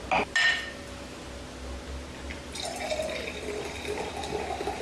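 A champagne flute set down on the table: two quick, sharp clinks with a brief glassy ring, the second the louder. Afterwards a faint steady fizz of liquid.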